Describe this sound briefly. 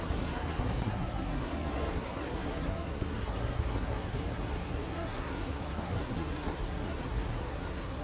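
Steady rushing noise of ocean surf and wind.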